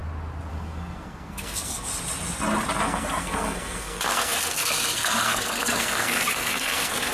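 Cold water rushing out of a garden hose and splashing into a plastic bucket, flushing descaling vinegar out of a tankless water heater; the rush comes in about one and a half seconds in and gets louder about halfway through.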